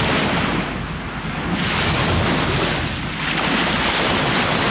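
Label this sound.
ocean waves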